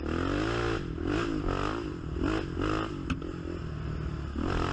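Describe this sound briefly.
Polaris Sportsman XP 1000 ATV's twin-cylinder engine running under way, the throttle opened and eased repeatedly so the revs rise and fall. Frequent knocks and rattles come through, mostly in the later part.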